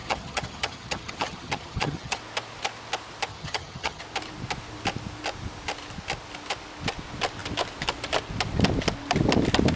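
Flower-shaped garden windmill spinning and clicking rapidly and evenly, about five clicks a second. Near the end a louder rush of low noise comes in over the clicking.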